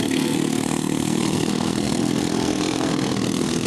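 Several ride-on racing lawnmower engines running on a race course, a steady mechanical drone with no breaks.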